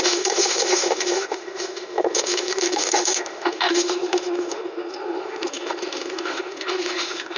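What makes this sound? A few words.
plastic bag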